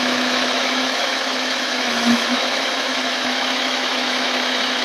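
Truck-mounted aerial lift running steadily close by, its engine and hydraulics making a constant hum with a hiss as the boom raises the work basket. There is a single short knock about two seconds in.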